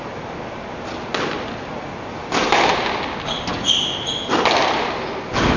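Squash rally: the ball cracking off rackets and walls in about six sharp hits, each echoing in the court, starting about a second in. Short high squeaks of court shoes on the wooden floor come in the middle of the rally.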